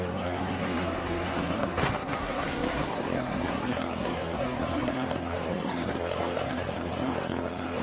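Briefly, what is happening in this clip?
Motorcycle engine running steadily at cruising speed, recorded from the rider's own bike.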